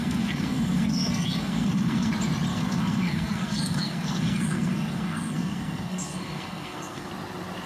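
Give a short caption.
Tits calling with many scattered short, high chirps and twitters over a steady low hum.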